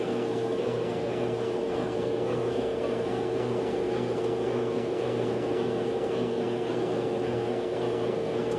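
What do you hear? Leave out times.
GE GTW680BSJWS high-efficiency top-load washer on its normal spin cycle: the motor and spinning basket give a steady hum with a strong steady tone.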